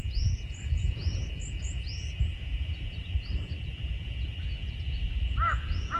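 Small birds chirping over and over in short, high rising-and-falling notes. About five seconds in, a crow starts cawing, four or five calls in quick succession. A low rumble of wind on the microphone runs underneath.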